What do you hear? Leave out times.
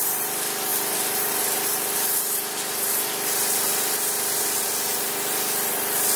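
Pressure washer running: a steady engine drone.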